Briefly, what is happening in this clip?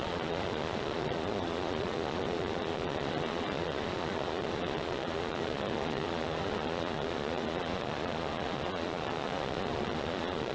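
Steady rush of air over the onboard camera of an electric FlightLine Spitfire 1600 RC plane in flight, with a steady hum from its motor and propeller underneath.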